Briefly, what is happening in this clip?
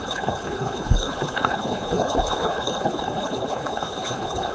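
Muffled underwater ambience: a steady bubbling, crackling hiss from scuba divers' exhaled air, with a few faint clicks.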